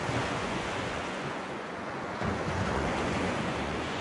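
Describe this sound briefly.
Small waves breaking and washing up the beach.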